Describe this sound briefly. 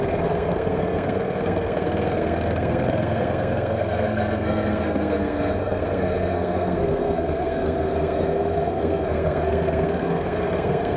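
A mini bike's small engine running as the bike rides along.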